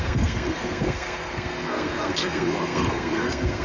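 Border collie and pit bull puppy play-wrestling on a rug: irregular scuffling and a few soft thumps, with faint low dog grumbles.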